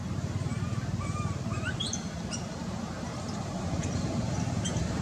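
Monkey squeaks: a few short, faint, high-pitched squeals in the first half, one rising sharply, then scattered brief chirps, over a low steady background noise.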